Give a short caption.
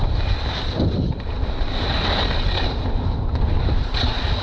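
Skis scraping over hard, wind-packed snow in repeated surges as the skier turns down a steep slope, under heavy wind buffeting on the microphone of a helmet- or chest-mounted camera.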